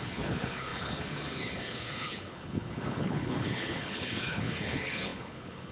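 Scraping, rasping noise of motorcycle wiring being worked by hand at the CDI connector, in two long stretches of about two seconds each and a short one near the end.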